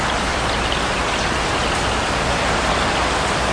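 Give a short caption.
Steady rain falling.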